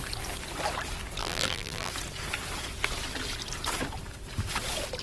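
Choppy lake water lapping and slapping against the hull of a small fishing boat, with wind rumbling on the microphone and scattered knocks and rustles on board.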